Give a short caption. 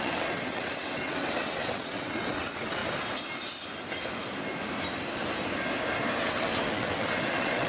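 Double-stack intermodal container train passing: steady noise of steel wheels running on the rails under the loaded well cars, with a thin high wheel squeal now and then.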